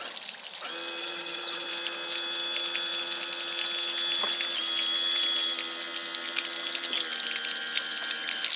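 Garden-hose water running through an outboard's lower unit and spraying out around the propeller, a steady hiss of water. Steady tones that change pitch every few seconds run beneath it.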